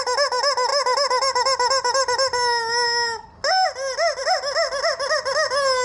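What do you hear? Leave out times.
Yellow rubber screaming chicken toy squeezed by hand: a brief squeak.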